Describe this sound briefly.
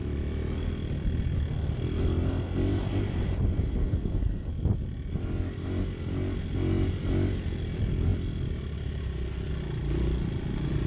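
Single-cylinder four-stroke Honda dirt bike engine heard up close from the rider, repeatedly revving up and easing off as it is ridden.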